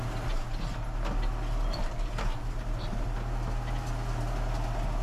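Valtra tractor's diesel engine running steadily under load, heard from inside the cab, with a few short knocks and rattles.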